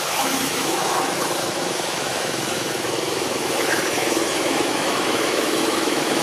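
A steady hum with hiss, holding level throughout with no distinct events, like a distant engine.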